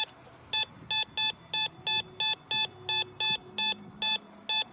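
Teknetics Ameritek Minuteman metal detector giving a short, high-pitched beep over and over, about two to three times a second, as the coil is swept back and forth over a buried target. The repeated signal marks a coin-range target that reads as a dime or a penny.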